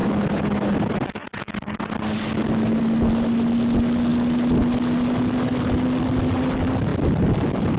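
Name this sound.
wind noise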